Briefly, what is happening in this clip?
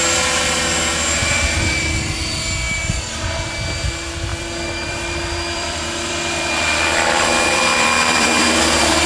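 GAUI Hurricane 425 radio-controlled helicopter flying, a steady whine of rotor and drivetrain that grows louder as it comes close.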